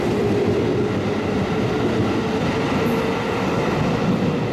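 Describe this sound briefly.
JR Central 313 series and 211 series electric multiple unit pulling out of a station and accelerating past, its traction motors whining and rising in pitch as it gathers speed over the running rumble of the train.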